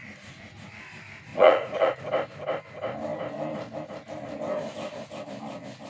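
A dog barking: one loud bark about one and a half seconds in, then a run of further quick barks.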